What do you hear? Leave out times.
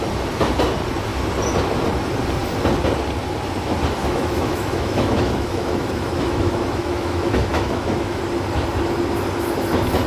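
Gakunan Railway electric train running between stations, heard from the driver's cab.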